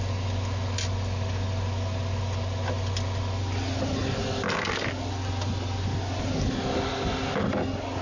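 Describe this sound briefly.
Loose steel bolts, washers and a rusted drip pan clinking, knocking and scraping as they are handled, in scattered irregular knocks over a steady low hum.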